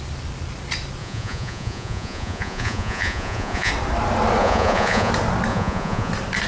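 Scattered sharp clicks and ticks from hand work on a speaker's plastic housing and screw, with a scraping noise that swells in the middle and fades near the end.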